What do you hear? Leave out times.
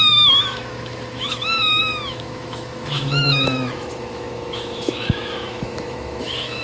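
Newborn shih tzu puppy crying.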